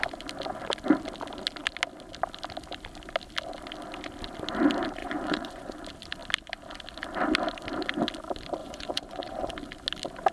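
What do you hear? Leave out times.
Underwater sound on a coral reef.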